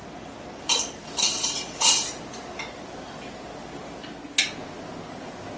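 Dry pu-erh tea leaves pushed with a wooden tea pick from a small porcelain dish into the filter of a glass teapot: a few short scrapes and clinks in the first half, then one sharp click a little before the end.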